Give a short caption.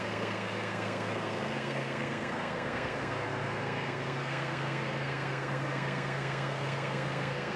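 Kubota B2601 compact tractor's three-cylinder diesel running steadily while it drives the hydraulics that angle the plow blade.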